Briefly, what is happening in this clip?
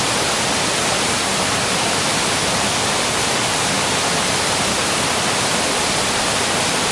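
Steady rushing of river water over rocks.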